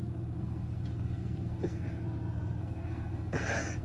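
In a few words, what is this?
engine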